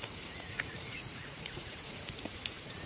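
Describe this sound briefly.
Burning campfire wood giving scattered sharp crackles and pops, over a steady high-pitched chorus of night insects trilling.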